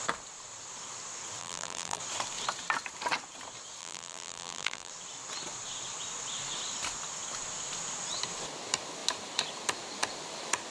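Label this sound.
machete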